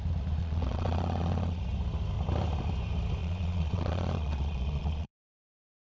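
Harley-Davidson Forty-Eight Sportster's air-cooled 1200 cc V-twin running at low speed in slow traffic, a loud steady low rumble with a few brief swells. The sound cuts off suddenly a little after five seconds in.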